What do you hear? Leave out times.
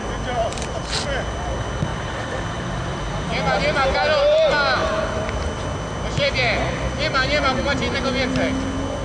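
Players' shouts on an outdoor football pitch, in three bursts.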